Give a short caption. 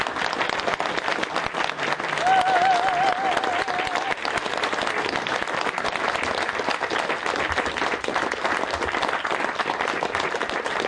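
Audience applauding: many hands clapping in a dense, steady patter.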